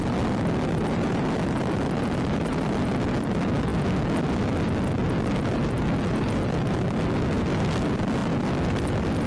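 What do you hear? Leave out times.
Strong wind buffeting the microphone under a tornado's rotating cloud: a loud, steady rush without pause.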